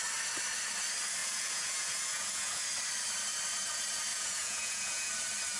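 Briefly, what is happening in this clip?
Ice auger turned by a power drill, boring a fishing hole through the ice: the drill motor runs steadily under the grinding of the blades cutting ice.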